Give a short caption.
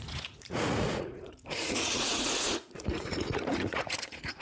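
A person eating ramyeon noodles up close to the microphone.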